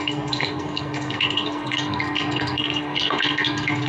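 Mustard seeds sizzling in hot oil in a stainless-steel kadai, giving many small scattered crackles and ticks over a steady low hum.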